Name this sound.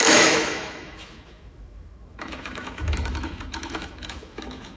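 impact wrench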